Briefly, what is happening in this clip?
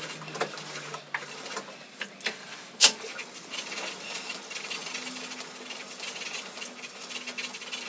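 Boxford lathe turning slowly while a hand-held tap in a tap wrench cuts a thread into the workpiece in the chuck: a faint low motor hum with scattered clicks and scrapes from the tap cutting.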